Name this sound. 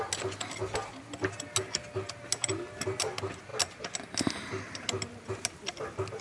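starter motor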